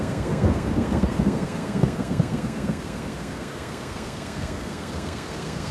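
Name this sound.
thunderstorm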